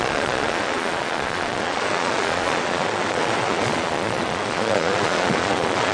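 Surf washing steadily onto the beach, a continuous even rush of breaking waves.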